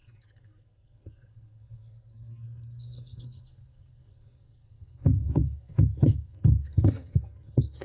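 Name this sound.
songbird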